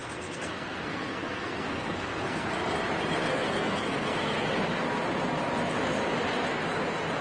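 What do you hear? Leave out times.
Freight train hauled by a PKP Cargo ET22 electric locomotive passing close by, its wagon wheels rolling over the rails.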